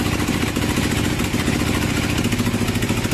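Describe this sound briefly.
Sawmill machinery running with a steady engine drone.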